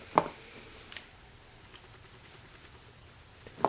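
A few short knocks and handling sounds from a new car starter motor being picked up and turned over by a gloved hand on a concrete floor: one knock about half a second in, and a quick cluster of two or three near the end.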